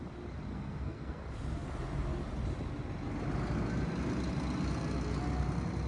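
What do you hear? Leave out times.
Heavy truck engine running steadily.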